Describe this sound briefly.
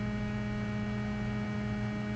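Steady electrical mains hum: a low buzz with a stack of steady higher overtones, unchanging in level.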